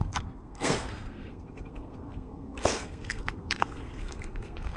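Pomeranian eating its dry food, picked up close by a camera strapped to the dog: scattered crunches and clicks, with a few louder scrapes about a second in and near three seconds.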